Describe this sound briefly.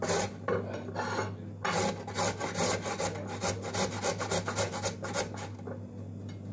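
Carrot being grated on a four-sided metal box grater over a plate.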